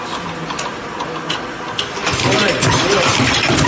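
Aerosol filling line machinery running: cans clattering along a metal conveyor into the star-wheel of the cap-pressing machine, with fast ticking and clicking that becomes much louder and denser about two seconds in.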